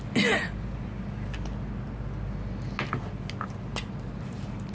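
Light clicks and taps from markers being handled while colouring on card stock, over a steady low hum. About half a second in there is one brief, louder sound with a falling pitch.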